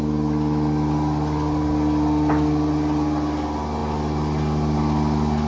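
Bucket milking machine's vacuum pump running with a steady hum, with a single short click about two and a half seconds in.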